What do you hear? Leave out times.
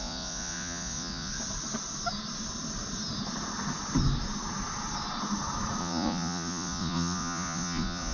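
Backyard hens clucking softly.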